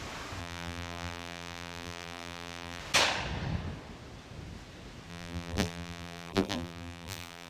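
Shotgun shot about two and a half seconds in, with a rolling tail as it dies away, followed by a few quieter, sharper shots over the next few seconds. A steady rush of wind on the microphone runs underneath.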